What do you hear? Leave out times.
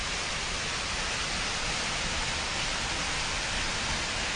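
Water rushing out of a dam's open sluice valve in a powerful jet and crashing into the river below, a steady, unbroken roar.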